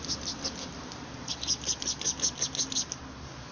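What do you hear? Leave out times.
Hand trigger sprayer pumped rapidly, spraying soapy water onto the car door's window seal.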